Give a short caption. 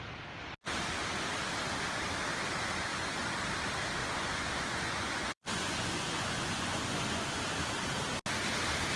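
Jōren Falls' waterfall pouring down with a steady, loud roar of falling water, broken by a few brief dropouts.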